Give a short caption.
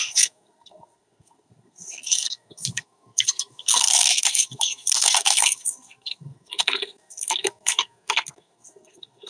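Close-miked chewing and crunching of crisp snack food, irregular crackly bites.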